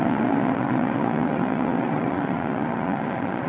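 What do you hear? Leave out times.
Claas Lexion 670 combine harvester running while cutting wheat: a steady machine hum with a strong drone. It fades gradually as the combine moves away.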